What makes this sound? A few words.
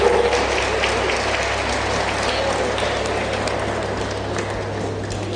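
applause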